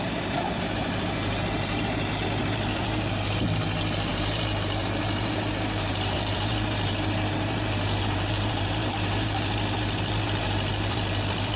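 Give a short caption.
A steady, idling engine-like drone, with a few sharp clicks and knocks scattered through it.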